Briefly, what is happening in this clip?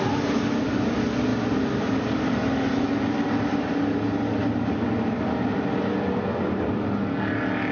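A pack of V8 dirt-track stock cars racing, several engines running hard at once. Their pitches rise and fall as the cars accelerate and lift through the turns and pass by.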